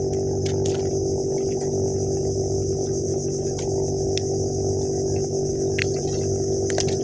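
Steady, insect-like high-pitched buzz over a constant low hum, with a few faint sharp clicks scattered through.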